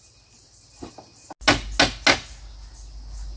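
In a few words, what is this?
tool blows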